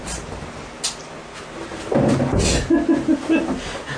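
Thin plastic tub surround panel being handled and flexed against the wall: a single click about a second in, then knocking and scraping of the panel over the second half.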